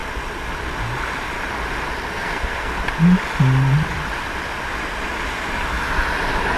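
Whitewater rapids rushing and churning around an inflatable raft, a steady roar of water that swells toward the end. There is a brief low pitched sound about three seconds in.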